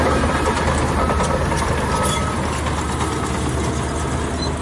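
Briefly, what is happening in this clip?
Heavy construction machine's diesel engine running steadily.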